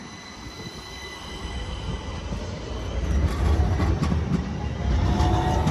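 Gothenburg low-floor tram pulling away from the platform and passing close by: its running gear rumbles louder as it gathers speed, peaking about three and a half to five and a half seconds in, with thin high steady tones over the rumble.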